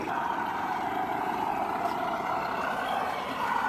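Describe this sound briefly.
Electric drive motor and gearbox of a radio-controlled scale Suzuki Jimny crawler whining steadily as it climbs and crawls, the pitch drifting up and down with the throttle.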